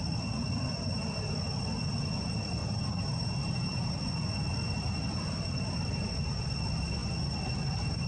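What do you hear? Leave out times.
Forest ambience.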